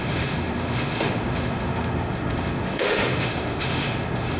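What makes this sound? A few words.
tool clank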